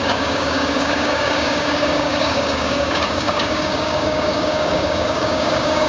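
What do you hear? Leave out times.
JCB tracked excavator's diesel engine running steadily as the boom and bucket swing, a constant drone with a held hum and a few light knocks from the working machine.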